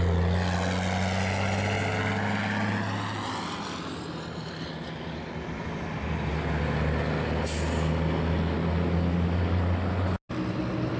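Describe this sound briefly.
Heavy diesel trucks driving past one after another, their engines running hard and low, with abrupt cuts between passes.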